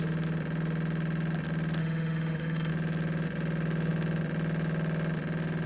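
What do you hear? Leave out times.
Jura E8 super-automatic espresso machine.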